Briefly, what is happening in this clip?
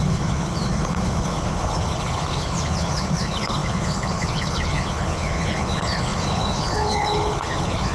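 Songbirds chirping and singing in the background over a steady low rumble.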